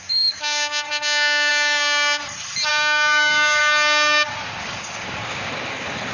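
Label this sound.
locomotive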